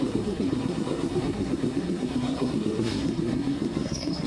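Engine of a small amusement-park ride train running steadily as the train moves.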